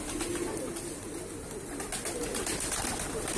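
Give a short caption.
A large flock of domestic fighting pigeons cooing steadily, with flurries of wing-flapping as birds take off and land.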